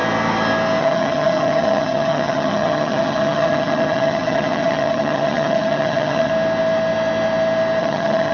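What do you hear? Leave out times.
Bell 212 twin-turbine helicopter in flight, heard from inside the cabin: a loud, steady drone with several high whining tones held throughout.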